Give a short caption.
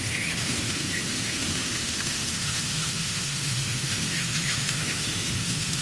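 Beef steaks frying on a hot stone slab over a wood fire: a steady sizzle.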